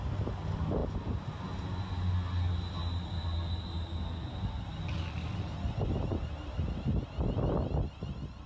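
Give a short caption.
West Midlands Railway Class 350 Desiro electric multiple unit arriving and running past along the platform: wheels rolling on the rails.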